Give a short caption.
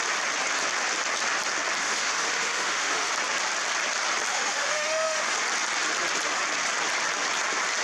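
Theatre audience applauding steadily, a dense, unbroken clapping.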